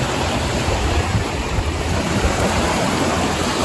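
Shallow sea waves washing steadily at the shoreline, with wind rumbling on the microphone.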